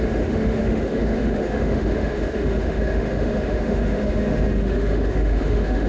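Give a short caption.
Car engine and tyre rumble heard from inside the cabin while driving, a steady low rumble with a faint constant high tone over it.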